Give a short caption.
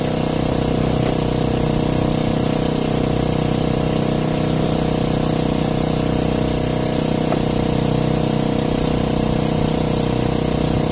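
A small engine aboard an outrigger fishing boat running steadily at an even speed, with no change in pitch.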